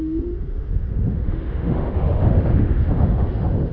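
Electric scooter riding fast: its motor gives a rising whine in the first half, then heavy wind buffeting on the microphone and road rumble build up and are loudest in the second half.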